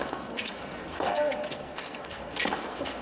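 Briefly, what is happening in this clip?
A tennis rally on a hard court.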